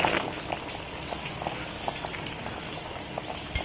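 Spiced broth bubbling around chicken pieces in a wok. About half a second in the loud bubbling falls away as the gas flame is turned off, leaving a faint simmer with scattered small pops and one short knock near the end.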